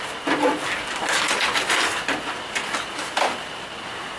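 Paper rustling and crinkling as an award envelope is opened and the card inside is unfolded, in irregular faint crackles, with a sharper crackle about three and a half seconds in.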